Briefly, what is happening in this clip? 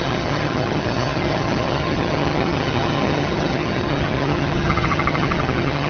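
Steady jet-engine rumble of an arriving Airbus A330-300 twinjet, with no clear rise or fall.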